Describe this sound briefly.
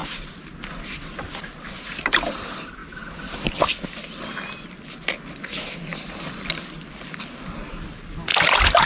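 Water splashing.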